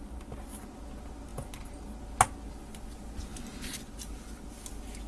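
A few small clicks and taps from handling DIP integrated circuits and pressing one into its socket on a circuit board, with one sharper click about two and a half seconds in.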